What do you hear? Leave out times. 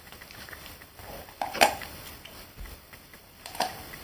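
A Weimaraner eating peanuts off a carpet: irregular crunching and clicking as it chews, with a few sharper, louder crunches.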